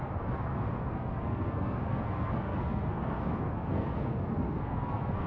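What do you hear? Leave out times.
A car's tyre and engine noise while driving at road speed.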